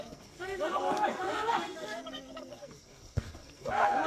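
Several voices shouting and calling out across a volleyball court during a rally, with one sharp smack of a hand hitting the volleyball about three and a half seconds in.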